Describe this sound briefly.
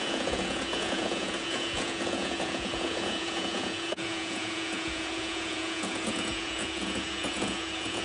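Electric hand mixer beating a milk and sugar mixture in a glass bowl.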